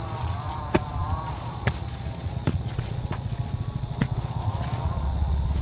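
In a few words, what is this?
insects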